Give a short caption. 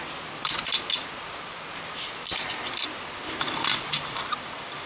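Small LEGO car being handled on a wooden floor: irregular sharp plastic clicks and taps, some in quick clusters, with a few quiet stretches between them.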